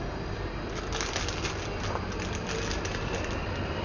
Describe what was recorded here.
Travelling on London Underground train from Waterloo to Tottenham Court Road Stations.